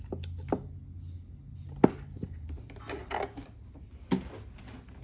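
Hands handling a JBL PartyBox Encore portable speaker: a few sharp plastic clicks and knocks from its casing and rear port cover, the loudest about two seconds in, with rubbing and shuffling between them.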